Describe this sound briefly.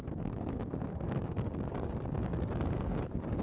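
Hurricane-force wind buffeting the microphone: a loud, continuous gusting rumble that surges and falls irregularly.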